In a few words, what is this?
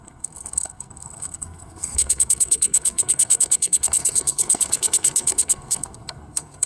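ratchet wrench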